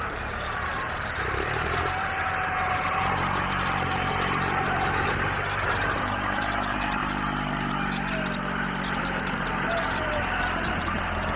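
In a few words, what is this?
engine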